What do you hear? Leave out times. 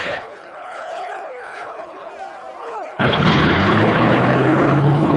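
Background chatter of a crowd of voices.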